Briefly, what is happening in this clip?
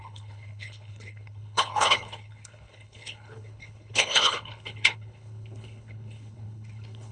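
Dishes and utensils clinking and clattering now and then over a steady low hum.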